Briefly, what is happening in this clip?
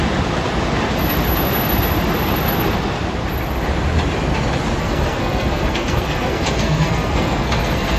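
R188 subway train running on the track, with wheels clacking over the rail joints.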